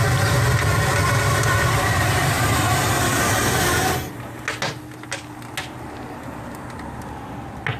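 Steam blower on a fired fire-tube boiler rushing steadily with a low rumble as it pulls air hard through the wood fire. It cuts off suddenly about four seconds in as the blower valve is closed, followed by a few sharp clicks.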